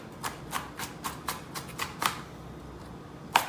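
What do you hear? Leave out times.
Small kitchen knife chopping onion on a plastic cutting board.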